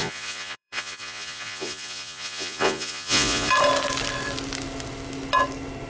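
Scrambled eggs frying in a pan, a steady sizzle that starts about halfway through, with a spatula striking the pan twice.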